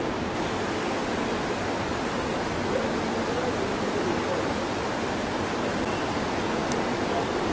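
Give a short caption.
A steady, even rushing noise, like running or falling water, with no rhythm or change, and faint voices in the background.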